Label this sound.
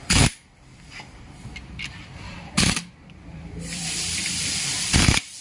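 spray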